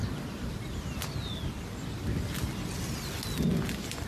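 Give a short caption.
Field ambience: small birds give short falling chirps now and then over a low, uneven wind rumble on the microphone.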